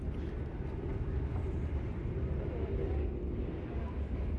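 Steady low rumble of a moving passenger train, heard from inside the carriage. The sound cuts out briefly just after the start.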